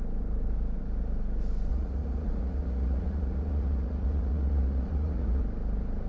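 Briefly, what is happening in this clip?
A car being driven in city traffic, heard from inside the cabin: a steady low rumble of engine and road noise.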